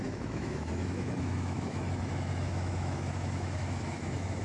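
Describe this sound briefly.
Heavy diesel engines of a crawler dozer and an excavator running steadily.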